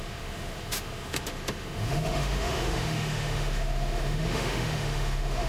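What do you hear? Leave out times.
Car engine heard from inside the cabin, idling.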